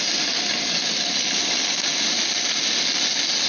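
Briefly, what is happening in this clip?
Raw bacon slices sizzling in a hot frying pan on a Coleman camp stove.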